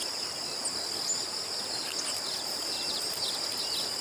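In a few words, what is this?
insects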